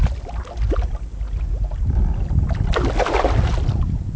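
Water splashing at the side of a kayak as a hooked fish is brought in and grabbed by hand: a short burst of splashing at the start, scattered small knocks and drips, then a longer, louder burst of splashing about three seconds in.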